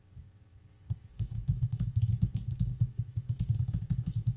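Typing on a computer keyboard: a fast, steady run of key clicks that starts about a second in.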